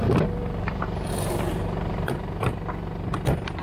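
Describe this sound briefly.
Small outboard motor running steadily with a low hum.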